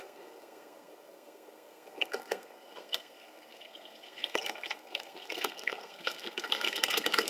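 Milk poured in a stream from a jug into a large pot of rice pudding, splashing faintly. It is almost silent at first, and the splashing grows busier in the last few seconds.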